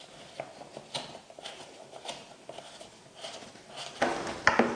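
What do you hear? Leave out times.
Handling noises from a wallpaper steamer being made ready: a few scattered plastic clicks and knocks.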